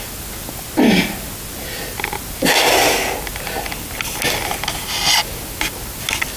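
A man's heavy breathing from exertion during upside-down sit-ups while hanging in gravity boots: a falling grunt about half a second in, a long breath out a second later, then shorter breaths, with a few sharp clicks between them.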